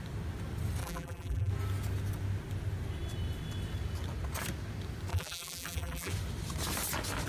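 Paper rustling and sharp plastic clicks from a printed sheet and the paper output area of an Epson L-series inkjet printer being handled. The handling starts about five seconds in, over a low steady hum.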